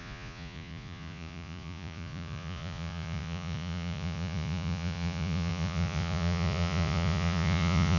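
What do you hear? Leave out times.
2011 BMW S1000RR's inline-four engine running through a Jardine RT5 carbon exhaust.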